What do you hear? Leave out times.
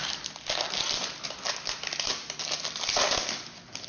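A trading-card pack's wrapper crinkling and tearing as it is handled and opened.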